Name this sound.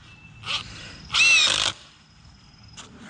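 cordless drill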